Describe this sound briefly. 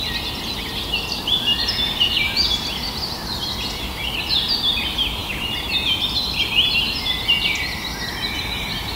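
Small birds chirping and singing continuously.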